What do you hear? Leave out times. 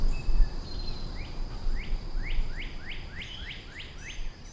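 Outdoor field ambience with a songbird: a run of about eight quick downward-slurred notes in a row.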